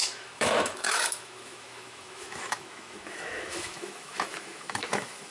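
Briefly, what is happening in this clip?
Handheld crank can opener cutting round the lid of a tin can.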